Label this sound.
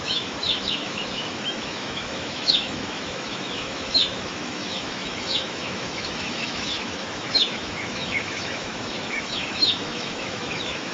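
bird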